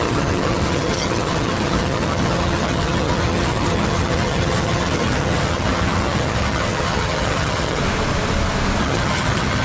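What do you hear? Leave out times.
Electric trolleybus running through a tunnel, heard from inside the cabin: a steady rumble of running and tyre noise with a steady high whine.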